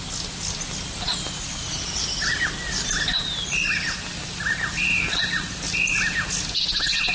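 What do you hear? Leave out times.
Birds chirping and calling, several at once.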